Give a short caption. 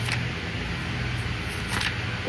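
A dog barking: about ten short barks, some single and some in quick runs of three.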